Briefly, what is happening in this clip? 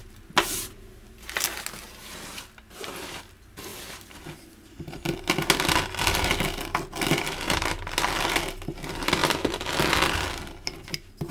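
Crushed dyed gym chalk crunching and grinding under a rolling pin and fingers: crisp scraping crackle in long strokes that swell and ease, with the odd sharp crack as pieces break.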